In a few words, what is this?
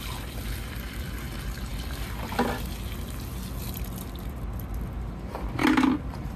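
pouring water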